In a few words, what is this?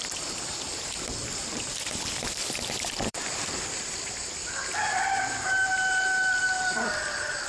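rooster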